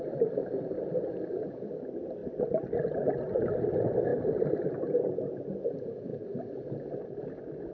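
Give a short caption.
Underwater sound picked up through a camera housing.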